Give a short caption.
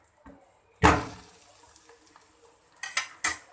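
Steel spatula scraping under a bread omelette in an iron frying pan and flipping it.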